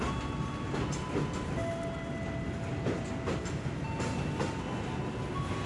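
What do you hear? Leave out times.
Container freight train rolling past, its flat wagons rumbling and clicking over the rail joints.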